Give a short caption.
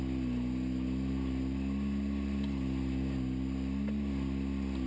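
Polaris RZR 800's twin-cylinder four-stroke engine running under way, heard from inside the cab.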